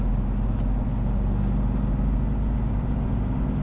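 Semi truck's diesel engine running steadily as the truck rolls slowly, heard from inside the cab as a low, even drone.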